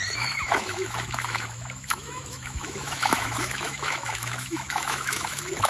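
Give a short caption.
Muddy pond water splashing and sloshing as a seine net is hauled through it and its bag lifted, with fish thrashing in the net.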